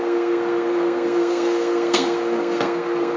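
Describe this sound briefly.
NEMA 17 bipolar stepper motor driven by an L298 driver, giving a steady two-tone whine as it is stepped.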